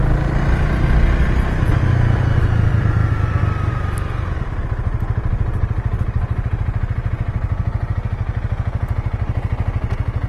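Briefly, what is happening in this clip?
Honda Rebel 300's single-cylinder engine running as the motorcycle is ridden.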